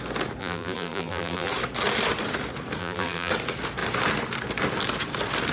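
Paper packaging crinkling and rustling as a parcel is unwrapped by hand, in irregular strokes, with a louder rustle about two seconds in.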